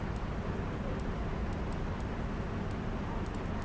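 Steady background hiss from the recording microphone, with several faint, short clicks scattered irregularly through it, the clicks of a computer mouse working the clone tool.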